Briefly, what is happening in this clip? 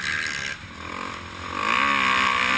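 Motocross dirt bike's engine heard from on board, revving hard through the gears.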